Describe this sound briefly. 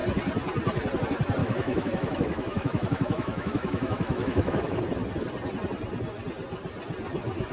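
Small motorcycle engine running at low, steady speed over rough ground.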